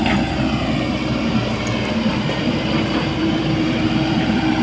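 Diesel engine of a Komatsu PC78US mini excavator running steadily as the machine works, a continuous even hum without breaks.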